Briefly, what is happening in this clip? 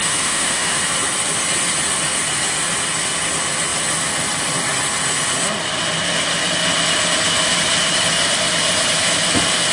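Band saw mill running steadily, its blade slicing a rain tree log into planks, with a steady high whine over the machine noise.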